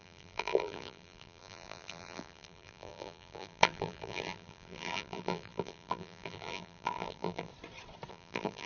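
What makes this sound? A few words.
object handling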